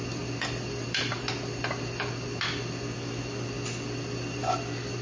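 Wooden spoon knocking and scraping against a cast-iron skillet as butter is stirred into hot oil: a handful of sharp taps in the first three seconds and a couple more later, over a steady low hum.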